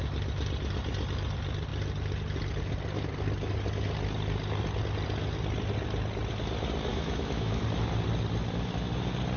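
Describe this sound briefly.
Twin piston engines of a 1969 Beechcraft D55 Baron, both Continental six-cylinders, running at idle with propellers turning.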